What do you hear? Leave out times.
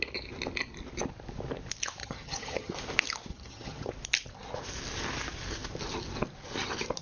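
Close-miked biting and chewing of strawberry Twinkie Snowball cakes (pink coconut-coated marshmallow over chocolate cake): soft, wet chewing with many small clicks and crunches.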